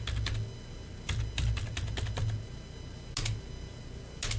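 Computer keyboard keys being typed in a quick run of clicks as a password is entered, with two sharper, louder key presses about three and a half and four and a half seconds in.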